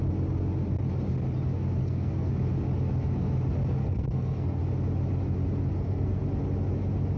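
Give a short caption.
Diesel engine of a 1999 New Flyer D40LF city bus idling steadily.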